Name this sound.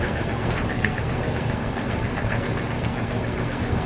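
boiling syrup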